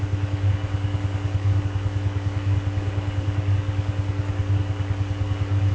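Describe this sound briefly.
Steady electrical hum and buzz on a recorded air traffic control radio channel between transmissions: a low hum with a steady higher tone above it and a fast, even flutter.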